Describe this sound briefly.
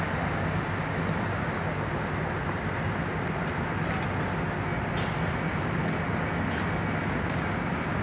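Steady city street traffic noise with a low, even engine hum running underneath.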